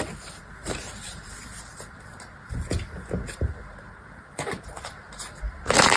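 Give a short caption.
Tarot cards being handled and shuffled: faint scattered flicks and rustles of cards.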